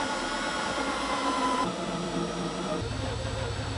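Power drill running with a step drill bit, enlarging a hole in the plastic wing for the rear washer nozzle. The steady whir changes in pitch twice, about two and three seconds in.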